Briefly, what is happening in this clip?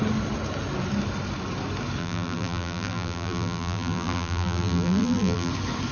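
Hamburg steaks sizzling on a hot iron serving plate under a paper splatter cover: a steady hiss of spattering fat and oil, the sign that the plate is still too hot to lift the cover.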